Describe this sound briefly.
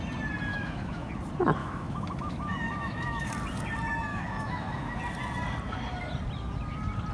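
Chickens clucking in a run of repeated notes.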